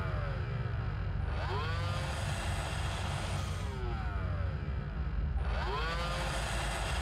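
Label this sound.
robot vacuum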